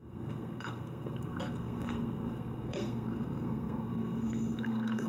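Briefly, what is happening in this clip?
Chewing and crunching on a mouthful of breakfast cereal.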